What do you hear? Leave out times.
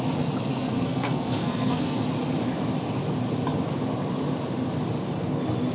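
Steady drone of a restaurant kitchen's ventilation and extractor fan, with a few faint clinks of kitchen utensils.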